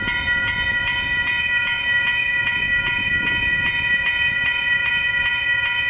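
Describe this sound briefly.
Railroad grade-crossing warning bell ringing continuously with a fast, even repeating ding, the signal that a train is approaching, over a faint low rumble that comes and goes.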